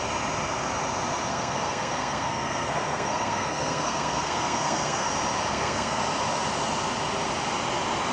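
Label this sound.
jet airliner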